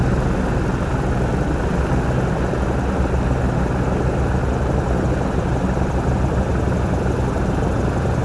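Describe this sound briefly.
Helicopter turbine and main rotor running steadily, heard from inside the cabin of the aircraft above.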